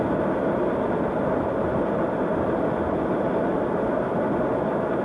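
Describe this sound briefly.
Steady road noise of a car driving at highway speed on concrete pavement, heard from inside the cabin: an even rush of tyres and wind with an engine hum.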